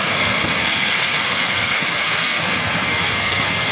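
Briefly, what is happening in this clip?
Steady, loud roar of a river in flood rushing past, with no separate crashes standing out.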